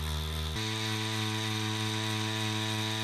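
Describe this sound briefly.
Pen-style rotary tattoo machine running steadily with a motor hum while needling red ink into practice skin.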